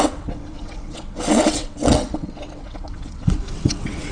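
A person slurping ramen noodles and then chewing them: a slurp that ends just after the start, two more short slurps about a second and a half and two seconds in, then chewing with a few light clicks.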